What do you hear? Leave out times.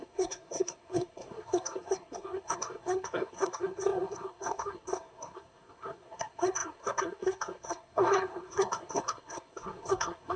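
Large tailoring shears cutting through doubled cloth, a run of rasping snips as the blades work around a curve, with a few short pauses.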